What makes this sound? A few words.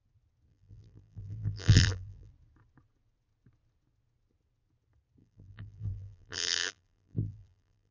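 barn owl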